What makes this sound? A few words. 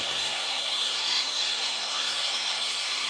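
wind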